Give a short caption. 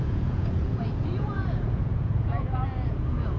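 Steady road traffic of motorbikes and cars passing on a busy city street, with voices talking close by.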